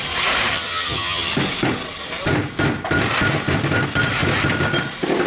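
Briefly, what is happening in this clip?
Workshop noise: a run of irregular knocks and clatter.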